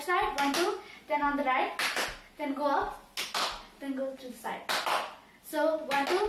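Several sharp hand claps keeping time with bhangra dance steps, over a girl's voice sounding out the rhythm.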